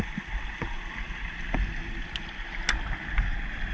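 Shallow stream water trickling and gurgling right at a camera held at the water's surface, with scattered small pops and drips over a low rumble.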